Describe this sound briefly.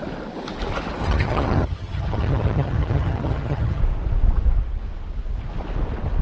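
Shallow surf washing and fizzing over sand.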